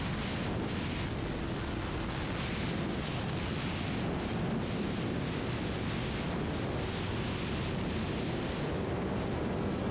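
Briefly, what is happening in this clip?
Heavy wind buffeting on the microphone from a motorcycle at freeway speed, with the BMW S1000R's inline-four engine running steadily underneath, its note holding and slowly rising.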